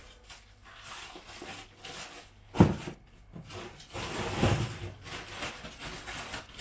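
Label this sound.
plastic bag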